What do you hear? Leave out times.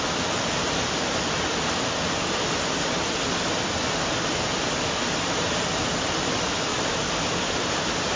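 Grotto Falls, a waterfall close by, pouring over the rock ledge and into its plunge pool: a steady, even rush of water.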